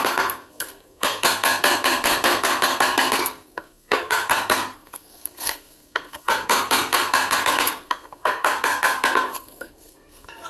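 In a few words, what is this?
wood chisel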